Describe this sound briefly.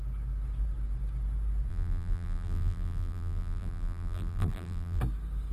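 Wind and handling noise buffeting a helmet-mounted camera.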